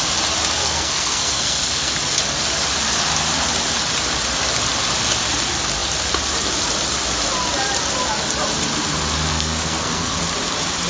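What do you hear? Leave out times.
Steady hiss of whole stuffed squid (sotong buncit) sizzling on a hot flat-top griddle, with two or three sharp clicks from the metal tongs.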